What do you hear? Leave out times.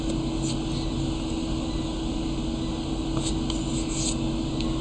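Steady low hum of room background noise, a fan-like drone with a faint steady tone.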